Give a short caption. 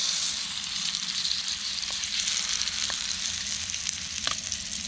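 Burger patties sizzling in a Trangia 27 frying pan over the stove, with scattered pops.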